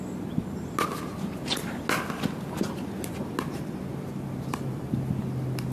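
Pickleball rally: sharp pops of hard paddles striking the plastic ball, several in a row roughly a second apart or less, the loudest about a second in and again about a second later.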